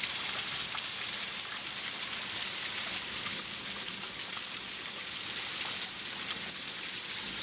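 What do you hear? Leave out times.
Heavy hail coming down hard: a dense, steady hiss packed with countless small ticks of hailstones striking the ground.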